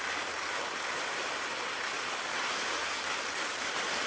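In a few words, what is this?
wind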